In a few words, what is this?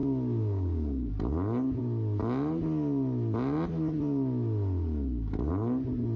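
car exhaust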